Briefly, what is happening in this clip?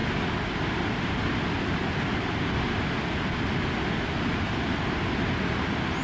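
Steady rushing roar of Snoqualmie Falls, a large waterfall pouring into its gorge.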